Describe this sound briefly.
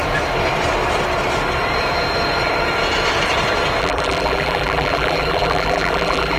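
Two EMD-engined diesel-electric locomotives, a BL class leading a G class, moving slowly at low throttle with their engines running steadily and a thin, steady high whine.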